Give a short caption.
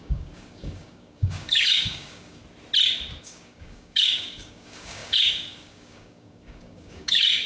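Caged budgerigars chirping.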